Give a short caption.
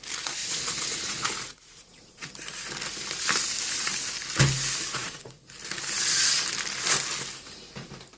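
Crinkling and rustling of a firecracker pack's red wrapping as it is handled and turned, in several stretches.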